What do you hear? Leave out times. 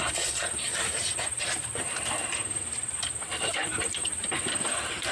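Noodles being slurped and chewed by hand-fed mouths close to the microphone, with scattered short smacking and breathing sounds.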